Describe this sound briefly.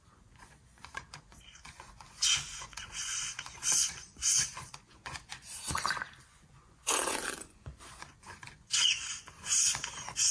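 Plastic toy car wash playset being handled: an irregular string of clicks, scrapes and taps as toy cars are pushed through it and its parts are pressed.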